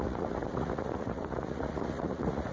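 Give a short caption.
Alugen 6K-I ST portable evaporative air cooler running, its fan blowing a steady rush of air into the microphone that swells and eases like gusts of wind.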